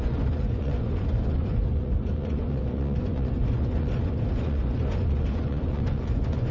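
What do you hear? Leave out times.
Train running steadily along the track, heard from the driver's cab: a continuous low rumble with a steady hum.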